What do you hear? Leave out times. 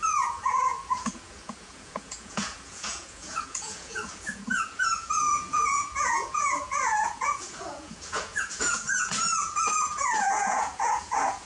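Young puppy whimpering and whining: a long run of short, high-pitched whines, many sliding down in pitch, with a few light clicks among them.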